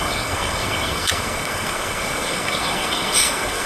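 Sharp metallic clicks from a Glock 19X pistol being handled to clear a first-round jam: one loud click about a second in and a softer one near the end. Steady outdoor background noise runs under them.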